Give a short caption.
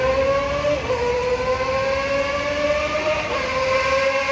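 Kawasaki ZX-25R inline-four, bored up to 300 cc and fitted with a Toce racing exhaust, revving hard at very high rpm inside a road tunnel.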